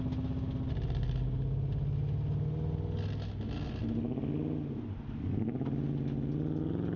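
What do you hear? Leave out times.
Straight-piped Toyota 1UZ 4.0-litre V8 in a Mazda B2200 mini truck, loud from inside the cab, its pitch climbing and dropping again and again as the truck accelerates and shifts through the gears.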